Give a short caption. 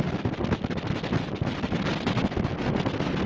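Heavy wind noise buffeting the microphone of a motorboat running at about 40 mph over open lake water, mixed with the steady sound of the boat underway.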